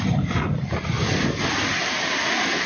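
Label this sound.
wind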